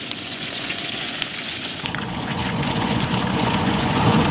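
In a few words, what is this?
frying oil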